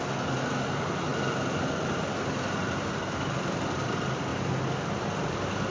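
A steady mechanical hum over an even hiss, unchanging in level.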